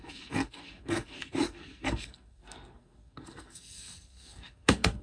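Scissors snipping through folded printed fabric and a paper pattern: a run of crisp snips about two a second, then a quieter stretch and a pair of sharp clicks about four and a half seconds in.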